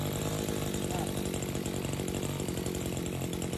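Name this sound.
brush cutter engine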